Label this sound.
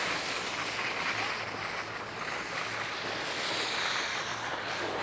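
wind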